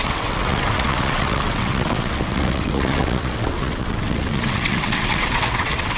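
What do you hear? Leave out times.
Steady wind buffeting on the action camera's microphone from a fast downhill mountain bike descent, mixed with the tyres rolling over loose dry dirt and gravel.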